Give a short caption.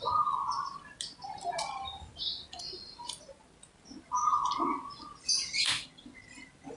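A few sharp clicks from hand pliers stripping and crimping wires.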